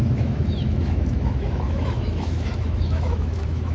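Dogs wrestling in play with a steady, low play-growl rumbling throughout.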